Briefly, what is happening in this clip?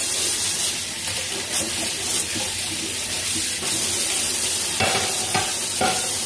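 Steady sizzling hiss from a lidded pan of bihon rice noodles cooking down in broth, with scattered sharp pops and clicks.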